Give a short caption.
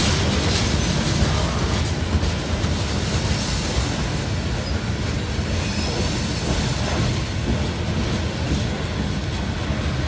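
Freight train of coal hopper cars rolling past.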